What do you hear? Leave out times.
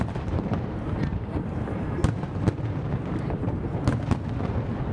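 Fireworks display: aerial shells bursting in a rapid, irregular run of sharp bangs and crackles over a constant dense rumble.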